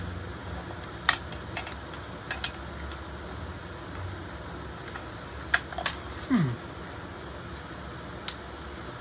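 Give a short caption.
Scattered small plastic clicks and taps from handling the frame and strap clips of LED headband magnifier glasses.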